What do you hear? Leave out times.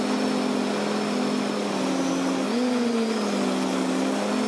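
Octocopter drone's electric motors and propellers humming steadily, picked up by its onboard camera.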